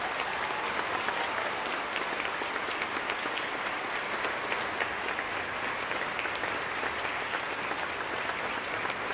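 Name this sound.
applause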